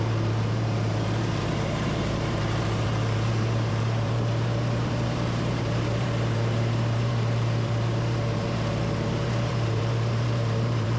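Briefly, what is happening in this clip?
Lawn mower engine running steadily at a constant speed, a loud, even hum.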